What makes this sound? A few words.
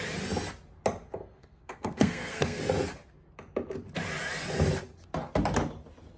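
power drill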